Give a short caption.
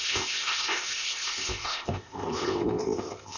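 Kitchen tap running hard into a stainless steel sink while dishes are rinsed, with water splashing and pouring through a stainless bowl into a rice cooker's inner pot.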